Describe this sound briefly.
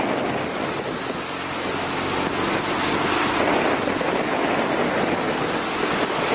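Wind buffeting the microphone over water rushing past a moving boat.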